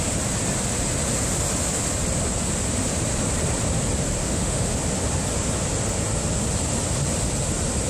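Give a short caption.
Heavy ocean surf breaking over coastal rocks and surging through them.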